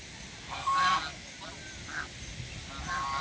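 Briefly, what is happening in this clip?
Domestic geese honking.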